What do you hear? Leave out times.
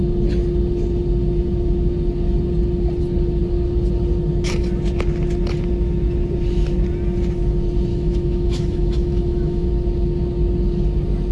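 Airbus A320 cabin noise while taxiing.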